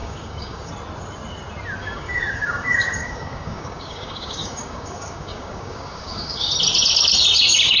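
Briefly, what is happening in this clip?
Wild birds calling outdoors.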